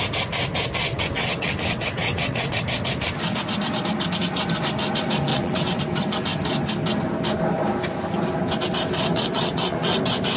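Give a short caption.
Aerosol spray paint can hissing as silver paint is sprayed in passes.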